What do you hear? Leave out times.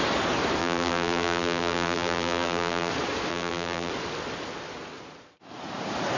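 Mountain river rushing over rapids in a rocky gorge.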